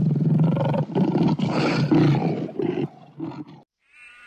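Lion roaring: one long rough roar followed by a couple of shorter grunts, ending just before four seconds in. After a brief pause, a fainter high-pitched animal call begins near the end.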